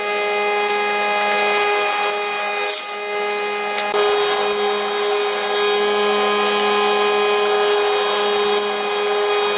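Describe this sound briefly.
Wood planer running with a steady hum while boards are fed through and planed.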